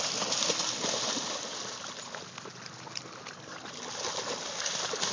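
Dogs bounding through shallow pond water, a steady run of splashes. The splashing is louder at first, eases off in the middle and builds again near the end.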